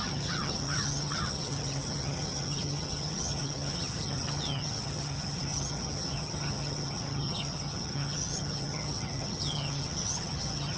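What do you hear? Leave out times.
Steady high-pitched insect chorus from the field, with birds calling over it.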